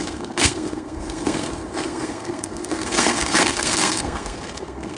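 Plastic bags of clothes crinkling and rustling as they are handled. There is a sharp crackle about half a second in and a longer stretch of rustling around three to four seconds in.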